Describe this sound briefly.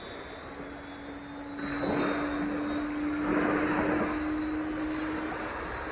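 Electric ducted fan of a Dynam Meteor V3 RC jet (12-blade, 70 mm) whining steadily as the model flies overhead. Its loudness rises and falls in rushing swells as it passes. It is a sound the pilot calls not very pleasant to listen to.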